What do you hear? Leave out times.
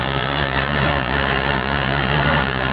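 Kubota DC-70 combine harvester's diesel engine running steadily, a low, even hum.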